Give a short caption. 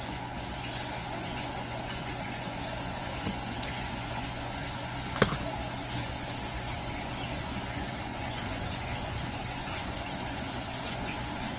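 Steady low machine hum.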